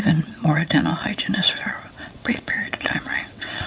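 A woman speaking softly in a near whisper, in short phrases with a brief pause in the middle.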